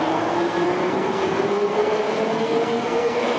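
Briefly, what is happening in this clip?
London Underground 1973 stock tube train pulling out of the platform.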